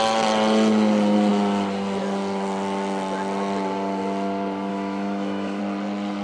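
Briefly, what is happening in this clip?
Gas engine and propeller of a 27% CAP 232 radio-controlled aerobatic model plane in flight: an XYZ 50cc two-stroke on a 20x8 Xoar prop, buzzing steadily. Its pitch swells and sags gradually a few times as the plane manoeuvres.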